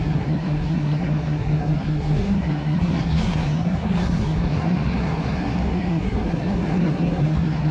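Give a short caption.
Scania L94UB Wright Solar single-deck bus's 9-litre diesel engine, heard inside the cabin at the back, pulling hard under acceleration.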